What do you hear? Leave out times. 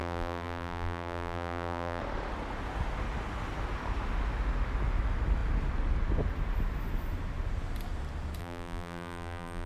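Wind buffeting the microphone of a camera riding on a moving bicycle, a steady low rumble, mixed with road and traffic noise from passing cars.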